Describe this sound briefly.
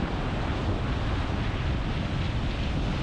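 Loud, steady rush of water from a waterfall and its rapids.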